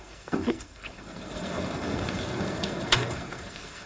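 Sliding blackboard panels in a lecture hall being moved, a soft rumbling slide lasting about two seconds with a small knock near the end.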